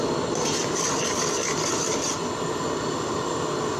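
A ladle stirring thick coconut-milk curry in an aluminium pot, scraping and rubbing against the pot for the first couple of seconds, then easing off, over a steady hiss.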